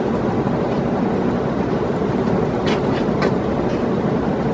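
NuTone Verandah Deluxe paddle ceiling fan running on its high speed, a steady rushing of air and motor noise. A couple of light clicks about two and a half and three seconds in.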